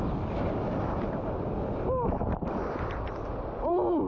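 Heavy shorebreak surf washing up the sand, with wind buffeting the action-camera microphone: a loud, steady rush of noise.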